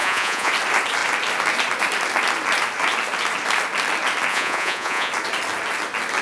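A large audience applauding, a steady dense clapping.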